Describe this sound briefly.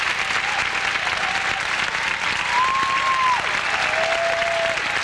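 Theatre audience applauding, a dense, steady clapping that goes on without a break, with a few faint voices or whistles rising above it.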